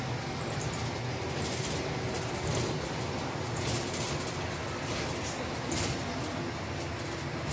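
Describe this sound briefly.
Cabin noise of a VMZ-5298.01 trolleybus on the move: a steady low rumble of tyres and running gear with a faint whine, and a few light rattles.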